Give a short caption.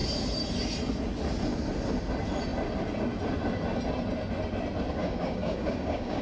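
Freight train cars rolling past at speed: a loud, steady rumble of steel wheels on rail with clickety-clack over the joints.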